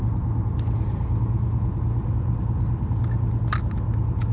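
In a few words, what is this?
boat engine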